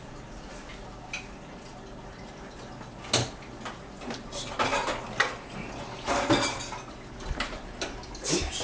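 Kitchen clatter: a handful of separate sharp clinks and knocks of metal utensils against cookware and bowls being handled, spread through the second half.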